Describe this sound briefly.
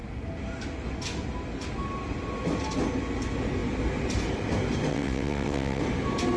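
Commuter electric multiple-unit train pulling in and slowing along the platform: a steady rumble of running gear, wheels clicking over rail joints, and short squealing tones coming and going.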